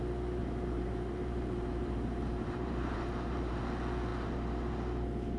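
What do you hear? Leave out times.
Hot-air tool held over a circuit board, its fan blowing as a steady rush with a constant hum.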